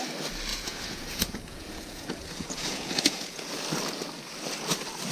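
Rustling and scraping of fir branches and forest-floor litter, with several sharp clicks and knocks.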